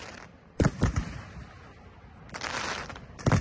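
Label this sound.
fireworks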